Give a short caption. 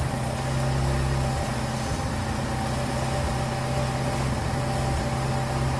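Dodge Stratus car engine idling steadily, with a fast idle that points to a vacuum leak.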